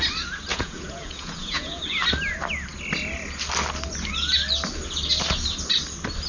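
Several birds calling in riverside scrub: many short whistled chirps rising and falling in pitch, overlapping throughout, with a few sharp clicks scattered among them.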